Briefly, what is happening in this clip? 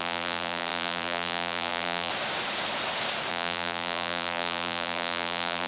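Heavy rain pouring down steadily, hissing on paving, foliage and a swimming pool.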